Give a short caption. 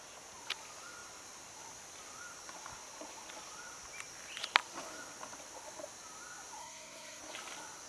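Outdoor garden ambience: a steady high-pitched insect drone.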